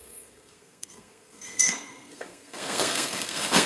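A single sharp clink with a brief ring, then about a second later a stretch of rustling handling noise that peaks just before the end.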